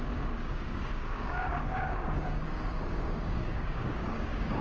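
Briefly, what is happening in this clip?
BMW M140i's 3.0-litre turbocharged straight-six heard from inside the cabin, pulling hard with revs rising and falling through the bends and gear changes. Steady road and tyre noise lies underneath.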